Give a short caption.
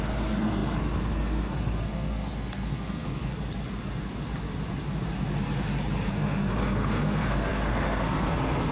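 A motor vehicle's engine running steadily over a loud hiss.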